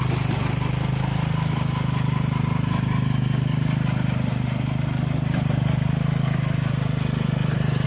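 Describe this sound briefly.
16 hp Tecumseh OH160 single-cylinder engine of a 1970 Sears Suburban lawn tractor running at a steady speed as the tractor is driven.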